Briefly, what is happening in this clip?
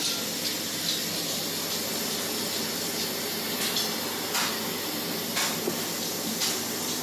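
Steady hiss of heavy snow falling.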